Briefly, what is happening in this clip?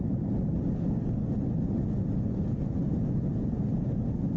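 Steady low rumble of an airliner's jet engines and airframe, heard inside the passenger cabin as the plane rolls along the runway for takeoff.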